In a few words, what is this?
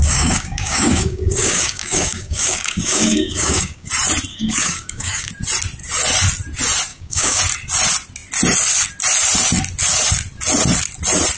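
rubbing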